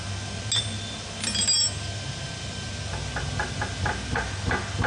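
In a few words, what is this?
mallet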